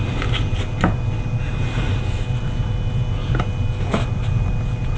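A handful of short, sharp clicks and taps, the loudest near the end, as a soundbar's cloth grille is pressed back into place on its plastic body, over a faint steady low hum.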